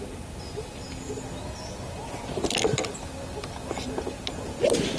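Sharp clicks of a golf club striking golf balls: a loud crisp click about two and a half seconds in, followed by a few lighter ticks, and a second sharp strike near the end. Faint bird chirps in the background.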